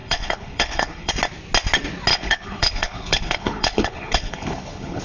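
Quick series of sharp metallic taps and clinks, about three to four a second, stopping about four and a half seconds in. The taps come from work on an Aprilia SR scooter's aluminium gearbox cover as new bearings are fitted.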